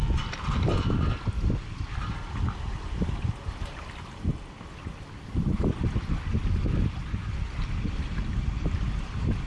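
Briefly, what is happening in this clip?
Wind buffeting the microphone, a loud low rumble that comes and goes in uneven gusts.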